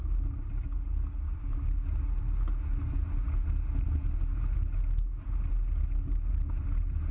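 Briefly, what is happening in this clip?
Loud, steady wind rushing and buffeting over a camera microphone mounted on a hang glider's wing in flight.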